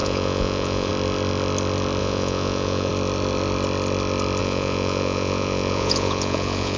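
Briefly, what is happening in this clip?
A steady hum made of many even tones runs throughout.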